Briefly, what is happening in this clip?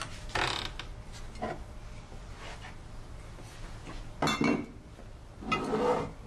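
Glass bottles clinking and knocking against a kitchen cabinet shelf and each other as they are taken down and handled: scattered clinks.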